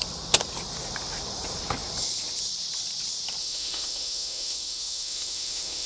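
A single sharp snip of wire cutters about half a second in, with a few fainter ticks of handling, over faint insects calling steadily.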